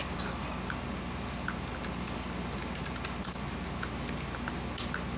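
Typing on a laptop keyboard: irregular key clicks, with a louder clack about midway and another near the end, over a steady low hum.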